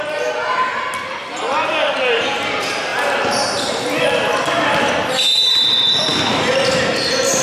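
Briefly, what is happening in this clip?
Basketball game in a large gym: a basketball bouncing on the hardwood court among the shouts and chatter of players and coaches.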